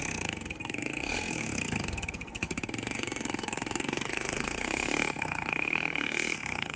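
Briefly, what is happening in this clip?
A few short knocks.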